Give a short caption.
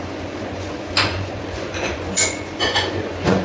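Scattered metallic clinks and taps from hands and tools working on a stainless-steel sofa base frame.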